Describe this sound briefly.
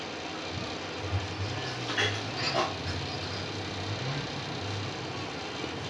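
Steady hum and hiss of a desktop PC running as it boots.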